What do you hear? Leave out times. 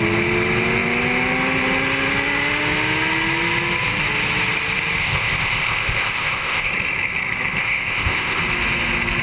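Onboard sound of a 2007 Honda CBR600RR's inline-four engine at racing speed. The engine note climbs under acceleration and drops back for the corners several times, under a constant rush of wind.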